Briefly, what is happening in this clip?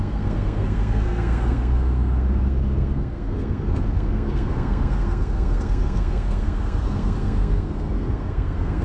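Car driving in light city traffic, heard from inside the cabin: a steady low engine and road rumble.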